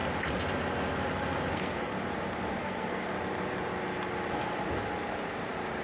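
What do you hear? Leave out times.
Steady road noise heard from inside a moving vehicle: tyre and engine rumble.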